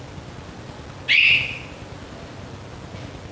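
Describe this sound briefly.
Newly fledged red-vented bulbul chick calling.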